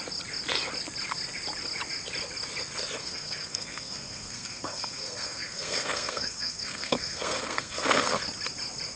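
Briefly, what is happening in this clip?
Insects chirring steadily in a fast, high-pitched pulsing trill.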